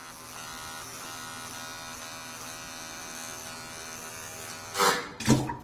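Small electric trimmer buzzing steadily for about five seconds, then two loud sudden sounds close together near the end.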